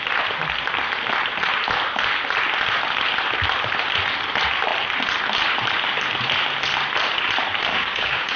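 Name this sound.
applause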